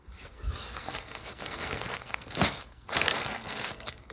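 Rustling and crinkling of clothing and packaging being handled and packed into a small suitcase, in uneven bursts that are loudest from a little past halfway on.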